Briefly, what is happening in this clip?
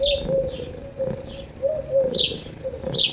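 Birdsong.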